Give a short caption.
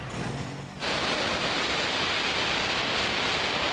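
Natural gas gushing out of an uncontrolled oil-field test well.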